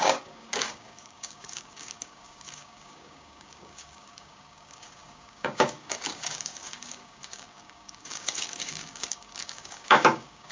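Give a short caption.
Hands unpacking a smartphone box: scattered short knocks and rustles as packaging and accessories are picked up and set down.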